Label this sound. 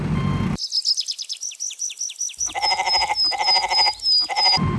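reversing alarm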